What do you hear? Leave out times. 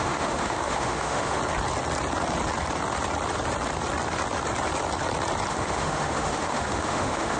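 Steady hiss of rain falling, an even noise with no distinct events.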